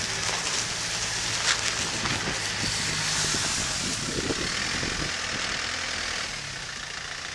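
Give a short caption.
John Deere 4500 compact tractor's diesel engine running at a steady speed as it drives past, with a few short knocks and clanks from the machine.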